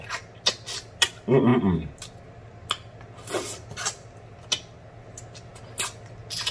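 Wet sucking and lip-smacking as meat is sucked off a neckbone, with scattered sharp clicks and a short falling "mm" moan about one and a half seconds in.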